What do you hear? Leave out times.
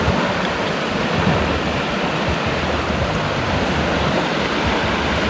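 Steady rush of river water flowing past.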